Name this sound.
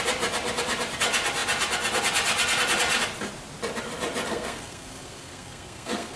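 paintbrush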